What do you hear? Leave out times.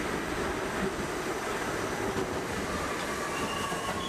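NYC subway train running through the station.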